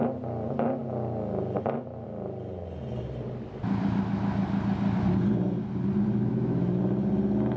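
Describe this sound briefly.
2017 Subaru STI's turbocharged flat-four run at full throttle on a dyno, breathing through a catless downpipe and a muffler-deleted catback.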